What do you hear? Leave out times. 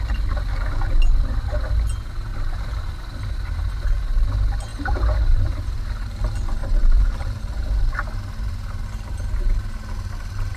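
Water sloshing and slapping against the hull of a small outrigger fishing boat on open sea, over a steady low rumble.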